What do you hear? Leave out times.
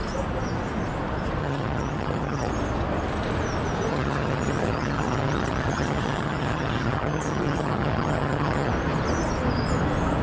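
City street traffic noise.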